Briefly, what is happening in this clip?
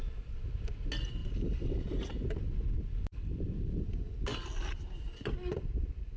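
Stunt scooter riding on a skatepark: wheels rolling and clattering over a heavy low rumble.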